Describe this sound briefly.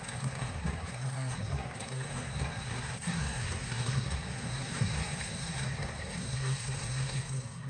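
Rollem air-vacuum-fed perforating and numbering machine switched on and running, with its vacuum pump and rollers giving a steady hum.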